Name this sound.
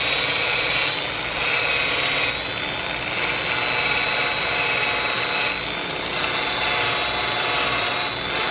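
rotary polisher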